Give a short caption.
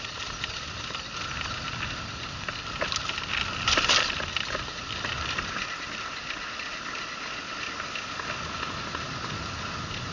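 On-board sound of a small moped riding downhill: a steady rushing noise.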